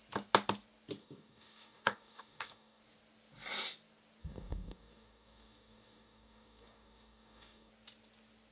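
A handful of sharp clicks and taps, the loudest about half a second in, then a short hiss about three and a half seconds in and a low thump about a second later.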